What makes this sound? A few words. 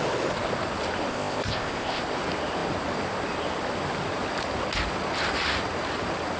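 stream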